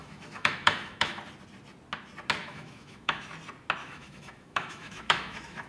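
Chalk writing on a blackboard: a string of about nine sharp taps and short scratchy strokes at an uneven pace as a line of text is chalked up.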